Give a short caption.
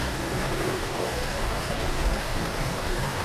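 Steady rushing of a waterfall and fast stream cascading over rocks.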